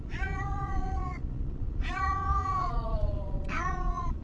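Domestic cat meowing in distress on the way to the vet: three drawn-out meows, the middle one long and sinking in pitch at its end, over a steady low rumble.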